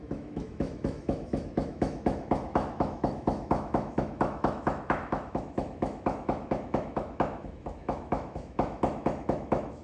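A fast, even beat of sharp knocks, about four a second, over a tone that swells through the middle and eases near the end; it cuts off abruptly.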